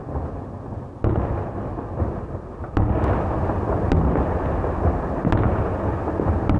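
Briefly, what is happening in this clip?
Aerial firework shells bursting in a display.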